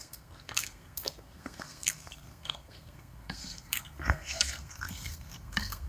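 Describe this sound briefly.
Close-miked eating: two people chewing and slurping noodles.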